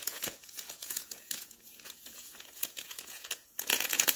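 Thick cellophane wrap film crinkling and crackling as a sheet is handled and pulled loose from the roll: quick irregular crackles, with a louder burst of crinkling near the end.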